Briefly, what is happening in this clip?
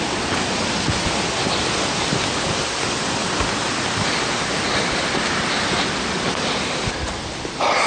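Steady rustling hiss with faint scattered ticks from footsteps through dry leaf litter and undergrowth on a forest floor.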